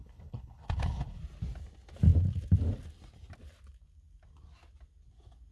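Plastic dashboard parts and the touch-monitor assembly being handled: a stretch of rustling and scraping starts about half a second in and lasts about three seconds. Two sharp knocks near the middle are the loudest sounds.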